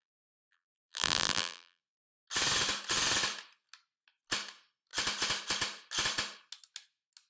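G&G G36C airsoft electric rifle firing on an 11.1 V LiPo battery: a burst of rapid mechanical gearbox cycling, a longer burst of about a second, then several shorter bursts and a few single clicks. The battery is too powerful for this replica and makes it double-cycle.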